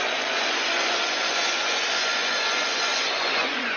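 Electric miter saw running and cutting through the end of a wooden branch to square it off flat for mounting. About three and a half seconds in, the motor winds down with a falling whine.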